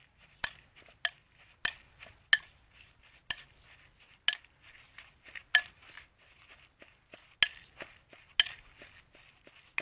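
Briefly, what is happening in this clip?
Metal spoon clinking and scraping against a bowl while mixing minced pork with seasonings.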